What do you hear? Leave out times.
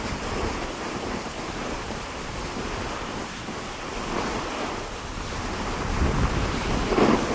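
Wind rushing over a phone's microphone while riding down a ski slope, mixed with the hiss and scrape of snow under the filmer's edges.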